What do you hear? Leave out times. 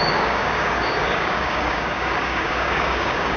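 Steady street traffic noise.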